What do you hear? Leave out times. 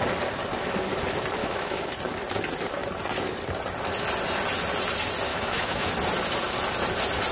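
Granular pillar candle wax pouring from a plastic bag into a metal wax melting pot.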